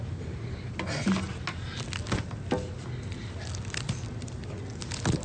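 Vinyl LP records in their sleeves knocking and clacking against each other as they are flipped through in a record bin: a string of sharp clicks, the loudest near the end, over a low steady hum.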